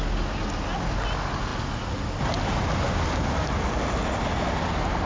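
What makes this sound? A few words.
car traffic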